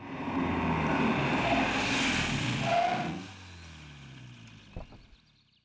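A car driving by: engine and tyre noise swells to a peak through the middle, then the engine's pitch falls as it fades away, with a short click near the end.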